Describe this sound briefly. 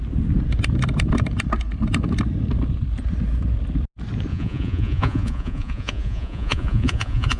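Calibre Bossnut V2 mountain bike riding a dirt forest trail, heard from a handlebar-mounted GoPro: a steady low rumble of wind and tyres, with frequent sharp rattles and clicks from the bike over bumps.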